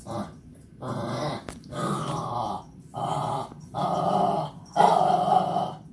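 Small dog growling in a string of short play growls, each under a second, while tugging on a rope toy held to a door by a suction cup; the growls get louder toward the end.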